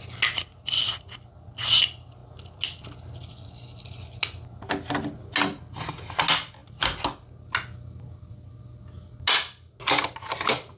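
About twenty sharp cracks and clicks, irregularly spaced and some in quick pairs, over a steady low hum.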